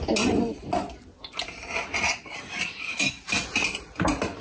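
A metal butter knife clinking and scraping inside a glass jar of jelly as it is scooped out: a string of short clinks and scrapes, the sharpest about a second in and another few near the end.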